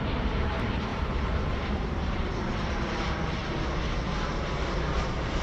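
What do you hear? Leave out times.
Jet engine noise of a Boeing 737-700 airliner passing low overhead on final approach, gear down.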